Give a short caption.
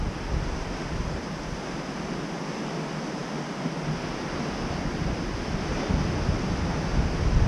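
Surf washing over a rocky beach.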